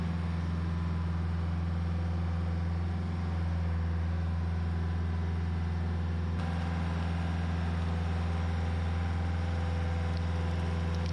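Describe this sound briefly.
Rayco RG50 stump grinder's engine running steadily, with a deep steady hum.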